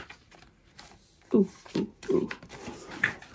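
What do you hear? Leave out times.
Clicks and snaps of a clear plastic craft storage case being flipped, opened and handled, with paper rustling as a piece is pulled out of it. The clicks come one at a time, scattered and irregular.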